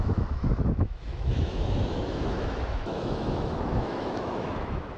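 Sea surf washing in, with a hissing surge that builds about one and a half seconds in and eases near the end, while wind buffets the microphone with a low rumble.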